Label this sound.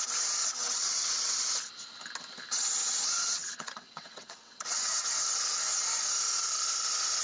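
electric drill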